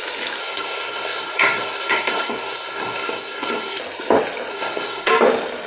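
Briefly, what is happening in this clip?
Jackfruit strips deep-frying in a large pan of coconut oil: a steady sizzle, in the early stage of frying soon after the raw strips go into the boiling oil. A wooden spatula stirs them and clicks against the pan several times.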